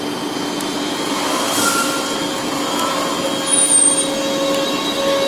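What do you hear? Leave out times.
DB class 425 electric multiple unit starting to pull away from the platform.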